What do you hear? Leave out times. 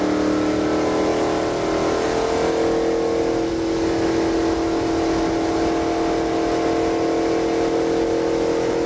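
Stock car's V8 engine running hard at speed, heard from inside the cockpit, a steady, sustained note.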